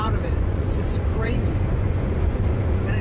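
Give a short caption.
Steady low road and wind rumble of a car driving with its windows down.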